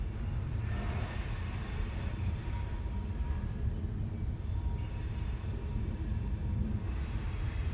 Praha, Zizkov, freight train - train in the distance
23 June 2011